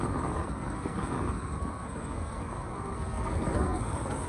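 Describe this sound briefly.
Car driving along a road: a steady rumble of tyres and wind noise that swells and eases, with a thin high hiss above it.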